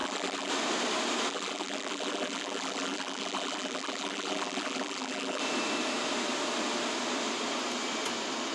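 Car wash air dryer blowers, a steady rush of air heard from inside the car that slowly fades, with a single click near the end.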